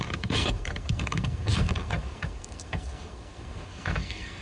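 Razor blade scraping heat-blackened window tint off the inside of car glass: short scrapes and clicks, two of them stronger, about half a second and just under two seconds in.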